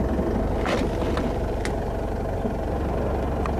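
A vehicle engine idling steadily, with a few faint clicks and one short sharp noise about half a second in.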